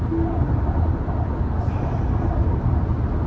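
Steady road and tyre noise inside a Tesla's cabin at freeway speed.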